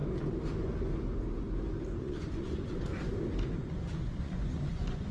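Lisbon Remodelado heritage tram running on its rails, heard from on board: a steady low rumble of wheels and motor with scattered clicks and rattles.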